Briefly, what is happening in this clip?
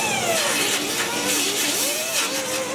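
Handheld pneumatic die grinder running steadily while it enlarges a drilled hole in sheet steel.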